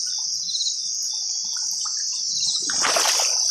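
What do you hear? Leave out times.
Steady high-pitched trill of crickets and other night insects.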